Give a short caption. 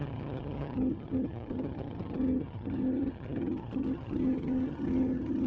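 300 cc two-stroke enduro motorcycle being ridden off-road, its engine note rising and falling as the throttle opens and closes.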